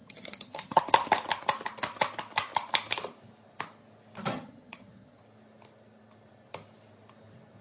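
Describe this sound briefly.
Parotta dough balls being tossed about in a plastic container.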